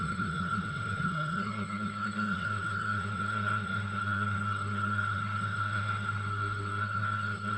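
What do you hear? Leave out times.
Remote-controlled helicopter's electric motors and propellers whining steadily, heard close up through the camera it carries.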